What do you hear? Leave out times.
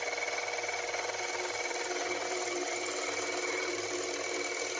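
Small benchtop metal lathe running with an aluminium beer can spinning in the chuck.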